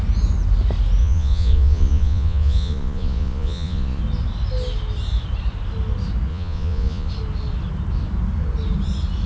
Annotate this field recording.
pond, nature reserve, calls of some Fire-bellied toads, distant traffic, aircraft, (Sony PCM D50, DPA4060)